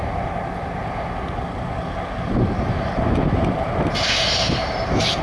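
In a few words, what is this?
air brake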